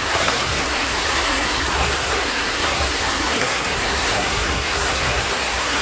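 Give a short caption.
Steady rushing and splashing of a pond fountain's tall water jet and its spray falling back onto the water, with wind buffeting the microphone as an uneven low rumble.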